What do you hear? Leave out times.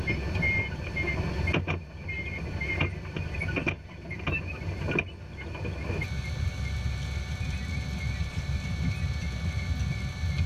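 John Deere 8430 tractor pulling a 1790 planter through a tilled field, heard from the planter: a steady low rumble of engine and running gear.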